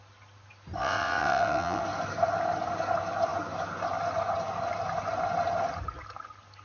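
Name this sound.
washing machine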